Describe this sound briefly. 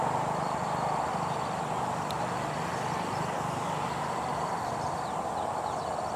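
Distant diesel engines of dump trucks and an excavator running steadily in the open.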